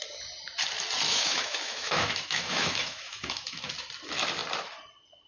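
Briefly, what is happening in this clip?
Clear plastic wrapping crinkling and rustling as jewellery pieces in their packets are handled, in irregular bursts with short pauses between.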